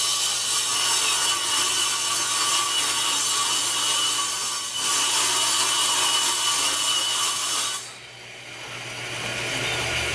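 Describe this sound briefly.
Table saw ripping 3/4-inch plywood into long strips.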